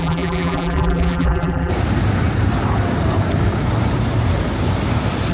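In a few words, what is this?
street traffic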